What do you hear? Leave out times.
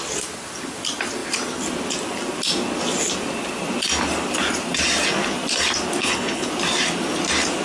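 Close-up eating sounds of ramen: sharp clicks and mouth smacks from a wooden spoon and chopsticks working in the pan, with sipping of broth and slurping of noodles.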